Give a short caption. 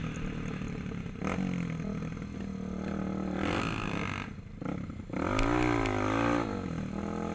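Kawasaki dirt bike engine, heard from the rider's seat, revving as it is ridden, its pitch climbing and dropping back again and again with throttle and gear changes.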